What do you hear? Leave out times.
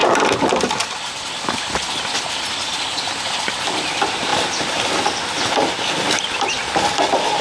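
Long bamboo poles dragged over bare dirt.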